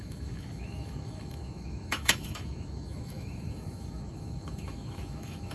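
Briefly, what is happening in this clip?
Insects chirping over a low steady rumble of outdoor ambience.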